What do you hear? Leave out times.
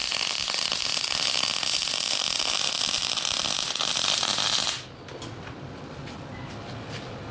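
MIG welder arc crackling steadily as beads are laid on a steel axle housing, stopping and restarting.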